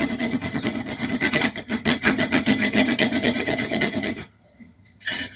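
A stick of resinous pine fatwood rasped rapidly back and forth on a cheap metal nutmeg grater, shaving off fine tinder curls. The rasping stops about four and a half seconds in, and a couple of brief scrapes follow near the end.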